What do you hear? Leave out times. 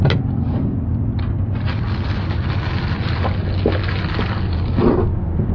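A knife knocking on a plastic cutting board a few times while food is handled.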